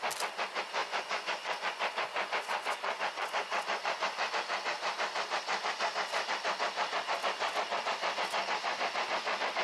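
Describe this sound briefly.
Steam locomotive, an Ivatt Class 2MT 2-6-0, chuffing with steady rapid exhaust beats.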